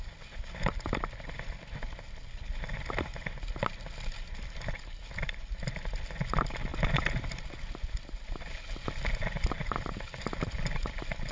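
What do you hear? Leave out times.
Mountain bike ridden down a wet, snowy, muddy trail: tyres rolling through slush and mud, with frequent knocks and rattles from the bike over bumps.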